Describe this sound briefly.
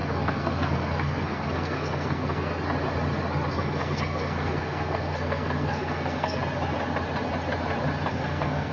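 Heavy diesel earthmoving machinery running continuously: an engine holding a steady idle.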